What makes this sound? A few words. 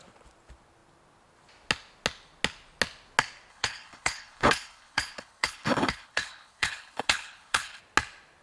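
hatchet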